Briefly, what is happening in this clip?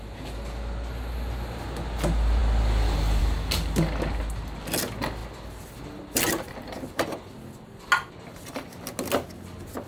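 Corrugated dust-collection hose being handled and its plastic end fitting pushed onto and pulled off a thickness planer's dust port: a series of sharp knocks and clicks.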